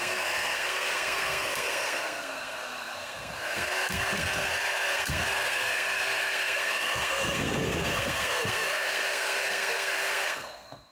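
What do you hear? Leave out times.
Babyliss Airstyle 1000 hot air styler switched on and stepped through its settings.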